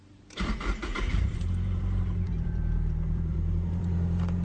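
A car engine is started about half a second in: a short burst of cranking as it catches, then it settles into a steady idle.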